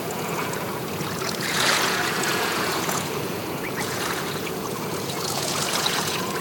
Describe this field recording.
Recorded using a SoundDevices Mixpre3 and a Sennheiser 8050 stereo set.